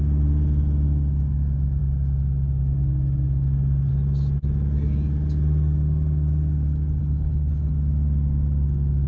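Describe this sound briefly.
Car engine and road noise heard from inside the cabin while driving.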